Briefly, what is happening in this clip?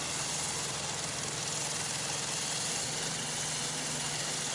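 Small all-terrain vehicle's engine running steadily as it works through deep snow.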